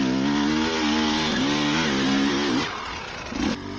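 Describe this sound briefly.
A 300 cc two-stroke enduro motorcycle engine running under load.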